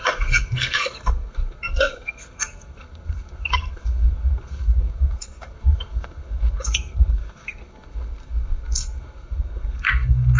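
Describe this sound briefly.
A man chewing a mouthful of chicken sandwich close to the microphone, with irregular small wet mouth clicks.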